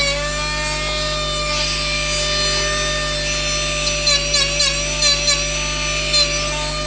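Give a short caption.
Handheld rotary carving tool running with a steady high whine, its pitch wavering and loudness pulsing as the burr is pressed into and eased off the wood.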